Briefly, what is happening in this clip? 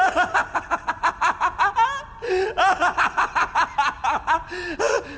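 A man's loud, evil, gloating laugh, the villain's laugh of triumph.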